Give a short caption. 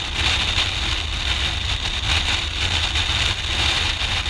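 Steady wind rush on a helmet-mounted camera microphone at highway speed, with a BMW R 1200 GS Adventure's boxer-twin engine running at a constant cruise underneath.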